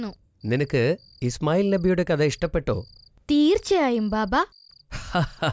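Crickets chirping in short, high, evenly pitched bursts about once a second, under voices talking.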